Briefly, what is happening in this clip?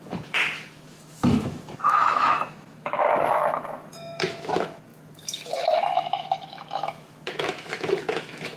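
Matcha latte being made at a kitchen counter: glass and utensils clinking and tapping again and again, with liquid poured into a glass. A faint low hum runs under the first two thirds.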